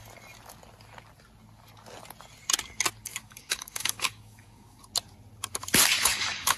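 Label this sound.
magazine loading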